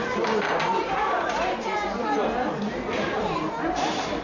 game where little rings had to be thrown on glass bottles, no one succeeded...